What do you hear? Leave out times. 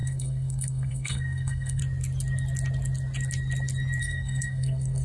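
A cat eating wet food from a plate: quick, small chewing and licking clicks.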